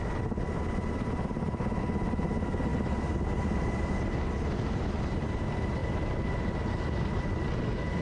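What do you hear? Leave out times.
Helicopter noise heard from inside the cabin through an open door.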